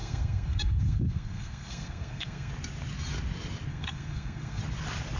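Metal-bladed shovel digging into farm-field soil, with a louder scrape or thud of the blade about half a second in and a few sharp clicks of grit or stones on metal. A steady low rumble runs underneath.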